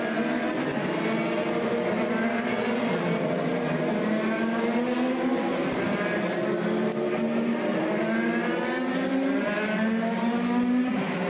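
Indy cars' twin-turbo V6 engines passing and accelerating under caution, several engine notes overlapping. The pitch climbs for several seconds, drops sharply about halfway through, then climbs again and drops near the end.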